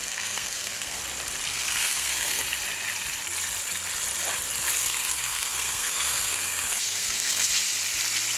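Flour-dusted fish fillets frying in hot oil in a pan: a steady sizzle and crackle of bubbling oil.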